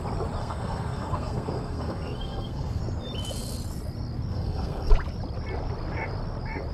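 Marsh ambience: ducks calling over a steady, evenly pulsing high-pitched chorus. A single sharp knock comes about five seconds in.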